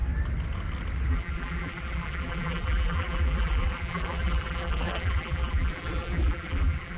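Steady low rumble with an even hiss over it, the film's ambient background sound, with no distinct events.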